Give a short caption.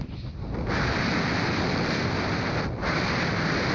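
Loud, steady wind rush over the microphone of a snowboarder's body-worn camera during a fast powder run, mixed with the hiss of the snowboard through snow.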